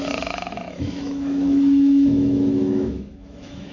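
Amplified band noise: a loud, droning held note, with a rough, wavering sound over it for the first second, that drops away about three seconds in.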